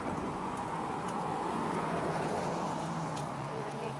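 Traffic on a wet street: tyre hiss from a car driving past, swelling to its loudest around the middle, with a steady low engine hum setting in about halfway through.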